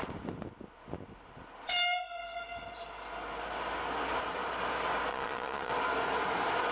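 SNCF Fret BB 37000 electric freight locomotive sounding one short, loud horn blast about two seconds in. The rumble of the approaching train then grows steadily louder.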